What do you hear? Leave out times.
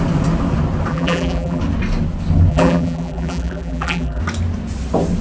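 AS Ascenseurs panoramic electric traction elevator travelling, heard from inside the cabin.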